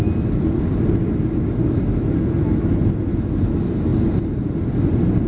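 Steady low rumble inside the cabin of a Boeing 737 rolling out on the runway after touchdown.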